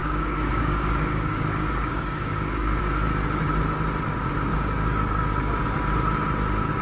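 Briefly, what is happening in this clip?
Benelli 600i inline-four motorcycle idling steadily at a standstill, running without catalytic converter or dB killer through a Micron slip-on exhaust, with a steady high whine above the low engine note.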